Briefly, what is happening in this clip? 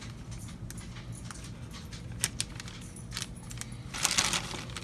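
Sealed plastic bags holding kids' meal toys crinkling as they are handled and held up, in several short bouts with small ticks between, over a faint steady low hum.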